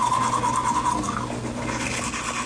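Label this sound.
toothbrush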